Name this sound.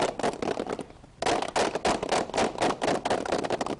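hand clapping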